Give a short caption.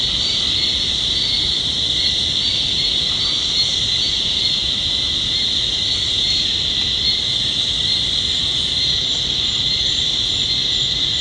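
Evening chorus of tropical forest insects, cicadas and crickets, making a steady high-pitched drone with no breaks.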